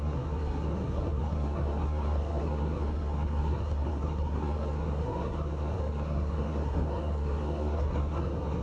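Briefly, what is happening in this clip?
Piston engine and propeller of a single-engine light aircraft droning steadily in cruise, heard inside the cabin with a hum of airflow.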